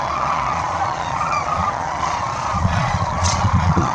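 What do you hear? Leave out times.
Chorus of sandhill cranes calling in flight: many overlapping calls from a large flock, running on without a break.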